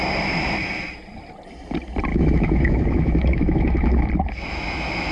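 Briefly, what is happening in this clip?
Scuba regulator breathing heard underwater: hissing inhales through the regulator alternate with bubbling exhales.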